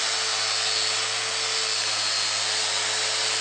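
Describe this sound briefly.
Hand-held electric angle grinder running steadily with a 100-grit dry resin diamond polishing pad, grinding a marble floor dry: a constant motor whine over an even grinding noise.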